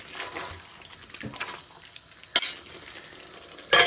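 Thick chicken curry being stirred in a steel pot, with a sharp metal clink about two and a half seconds in. Near the end a metal lid is set down on the pot with a brief ringing clatter.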